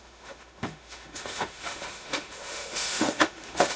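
Polystyrene foam packaging insert and cardboard box being handled as a mouse is packed back into its box: rubbing and scraping with a string of light knocks and clicks, the sharpest about three and a half seconds in.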